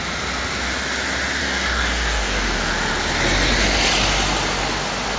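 A road vehicle passing, its tyre and engine noise swelling about two seconds in and fading again by four and a half, over the steady rush of a shallow stream.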